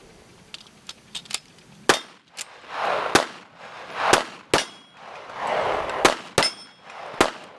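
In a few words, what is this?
pistol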